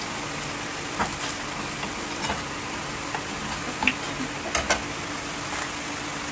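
A few scattered clicks of a metal slotted spoon against the frying pan and plate as pieces of fried bread are lifted out of the oil, the strongest about five seconds in. A faint steady hiss of oil frying runs underneath.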